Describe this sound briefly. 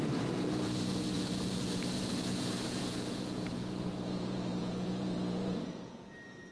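PDQ Tandem Surfline rollover car wash machine working over the car, heard from inside the cabin.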